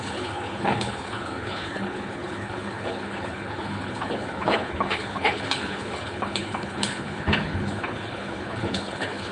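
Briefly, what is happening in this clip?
A steady low hum, with light clicks and knocks scattered through it.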